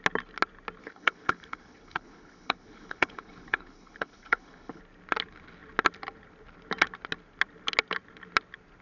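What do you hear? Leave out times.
Hailstones striking around the nest: an irregular, rapid patter of sharp ticks and clicks, coming in uneven clusters.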